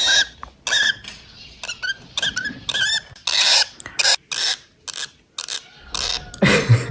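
Baby lovebird chicks giving short, raspy begging calls in quick runs, with a few scrapes or rustles about three and a half to four and a half seconds in.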